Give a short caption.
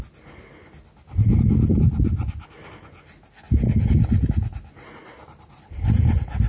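Coloured pencil shading on paper.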